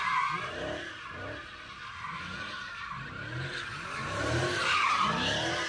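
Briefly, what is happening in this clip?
Cars doing donuts and burnouts.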